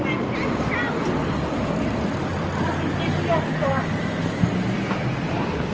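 Town street ambience: passers-by talking in the background, and a vehicle engine humming past around the middle.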